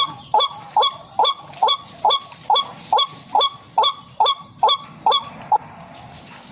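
White-breasted waterhen calls: a short, falling note repeated evenly about twice a second, stopping about five and a half seconds in.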